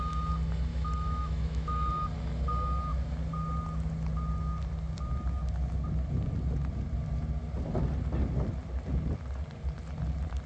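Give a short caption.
2021 Doosan DX225LC-7 crawler excavator's diesel engine and hydraulics running steadily as the machine works.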